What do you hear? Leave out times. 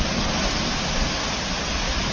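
Automatic rollover car wash gantry running: a steady rush of water jets over the hum of the brush and drive motors.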